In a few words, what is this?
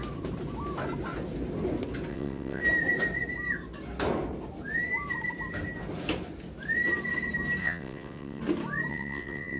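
whistling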